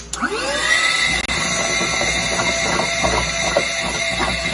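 Cordless wet-and-dry handheld vacuum switched on with a click just after the start, its motor whine rising in pitch and then holding steady. Irregular slurping comes in from about halfway as the crevice nozzle sucks up water from a bowl.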